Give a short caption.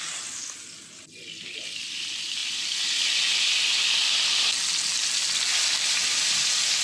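Amberjack frying in butter in a pan: a steady sizzle.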